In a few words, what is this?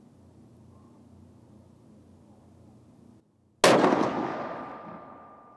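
rifle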